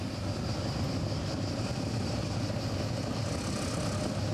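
Engines of many motorcycles and scooters running together as a group rides slowly past, a steady, dense mix with no single engine standing out.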